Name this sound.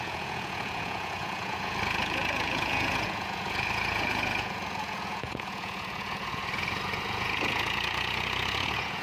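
tractor engine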